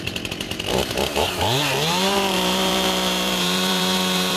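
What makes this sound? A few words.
chainsaw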